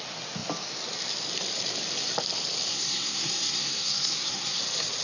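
Chopped onion and celery sizzling in olive oil in a stainless steel pot on a portable gas burner, frying at the start of a soup base. The sizzle grows a little louder about a second in, and there are a couple of light clicks of the stirring utensil against the pot.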